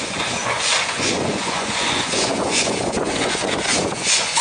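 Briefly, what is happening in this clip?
Steam locomotive No. 461, a 2-6-0, moving off slowly with a loud steady hiss of steam from its open cylinder drain cocks.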